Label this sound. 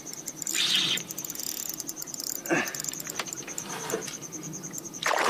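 fish splash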